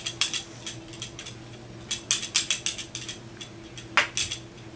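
Sunglasses being played with and knocked about, making quick runs of light plastic clicks and rattles in several clusters, over a faint steady hum.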